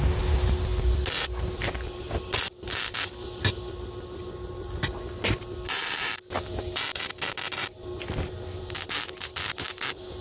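Electric arc welder tack-welding steel tubing: a run of short crackling bursts of the welding arc, each lasting a fraction of a second to about a second, with brief pauses between them.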